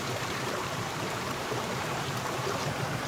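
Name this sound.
waterfall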